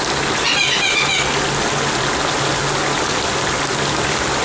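Onions and whole spices frying in hot oil in a large metal kadai, a steady sizzling hiss. A brief cluster of high chirping calls comes about a second in.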